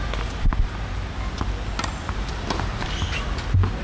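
Footsteps and small scuffs on a hard tennis court, with three dull low thumps close to the courtside microphone, about two-thirds of a second in and twice near the end.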